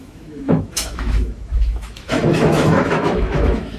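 A thin clear plastic seed-tray dome lid being picked up and handled: a sharp click about a second in, then a couple of seconds of crinkling and scraping plastic.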